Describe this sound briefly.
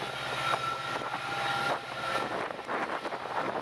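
Pair of BNSF EMD diesel-electric locomotives running under power as they pass and pull away.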